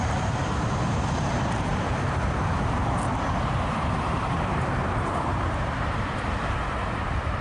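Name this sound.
jet airliner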